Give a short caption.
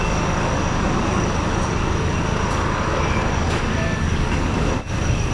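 Steady low rumble of road traffic mixed with wind on the microphone.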